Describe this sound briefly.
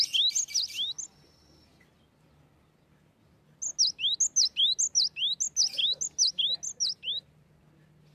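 Cinereous tit singing.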